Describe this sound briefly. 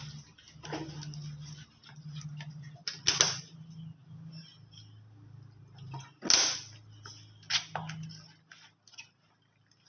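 A metal spoon stirring flour and water into a batter in a plastic bowl: irregular clicks and scrapes of the spoon against the bowl.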